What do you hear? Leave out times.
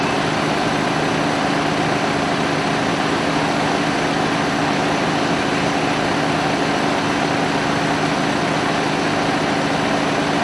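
Fire engine's diesel engine running steadily at close range, a constant drone with a steady low hum and no change in speed.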